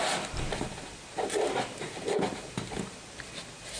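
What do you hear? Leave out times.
Hands pressing and rubbing a fabric-covered padded insert down into a round box: uneven soft rustling and brushing.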